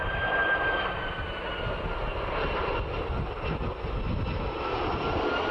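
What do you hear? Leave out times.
Airbus A330 airliner landing: a low rumble of its jet engines with a whine that slowly falls in pitch as it passes close by. Wind is buffeting the microphone.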